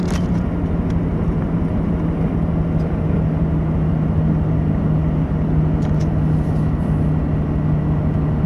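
Heavy truck's diesel engine running steadily at a constant speed while driving, heard from inside the cab, with a few light clicks and rattles. The sound cuts off abruptly near the end.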